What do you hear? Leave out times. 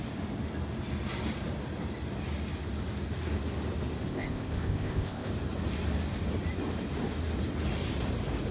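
A mixed freight train's cars rolling steadily past, with loud, continuous rumbling and steel wheels clicking and clacking over the rail joints.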